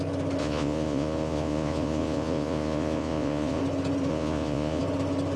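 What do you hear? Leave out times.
Daimler Ferret armoured car's Rolls-Royce B60 six-cylinder petrol engine idling steadily.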